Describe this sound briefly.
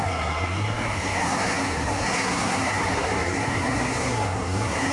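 Diesel engine of a lifted mega mud truck on tall tractor-style tires, revving hard as it pushes through deep mud, its pitch rising and falling again and again.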